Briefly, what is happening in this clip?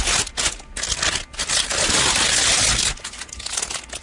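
Close-up mouth sounds of chewing kimbap, with many small wet clicks and crunches.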